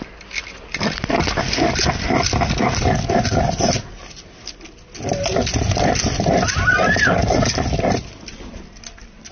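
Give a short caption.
Stone roller rubbed back and forth over a wet flat grinding stone (sil-batta) in repeated scraping strokes, grinding wet spice paste.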